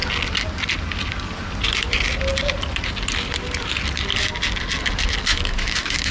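A cat and kittens eating from a plate close to the microphone: a fast, irregular crackle of small chewing and lapping clicks, over a low steady rumble.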